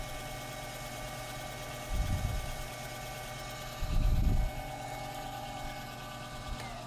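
Lathe running steadily with a whine of several steady tones, spinning a pool cue shaft while its new tip and ferrule are sanded flush with 400-grit paper. Two dull low thumps come about two and four seconds in, and near the end the motor is switched off and its pitch falls as it spins down.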